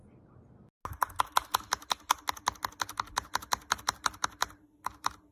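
Mechanical keyboard keys being typed: a quick run of sharp clacks, about five or six a second, starting suddenly about half a second in and thinning to a few single key presses near the end.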